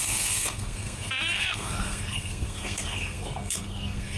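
A chicken gives one short, wavering call about a second in, just after a brief rushing hiss. Small birds chirp over a steady low hum, with two sharp clicks near the end.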